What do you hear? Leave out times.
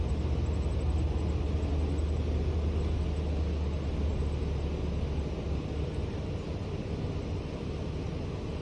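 Gillig Advantage transit bus running on the road, heard from inside the passenger cabin.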